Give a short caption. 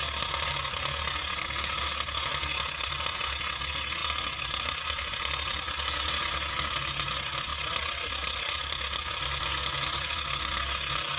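Handheld electric power tool running against a steel wheel hub.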